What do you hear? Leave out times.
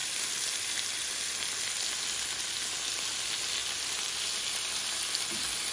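Chicken skewers with green peppers and pearl onions sizzling steadily in a hot grill pan with a few drops of oil.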